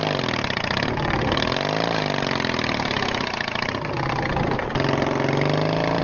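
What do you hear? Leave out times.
Small engine of a modified riding lawn mower, revving up and down over and over as it is driven through mud.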